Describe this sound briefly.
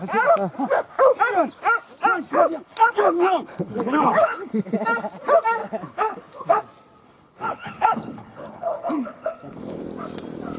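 Hunting dogs held back on the leash yelping and whining in a rapid, excited stream of high calls, with a few lower, longer calls among them.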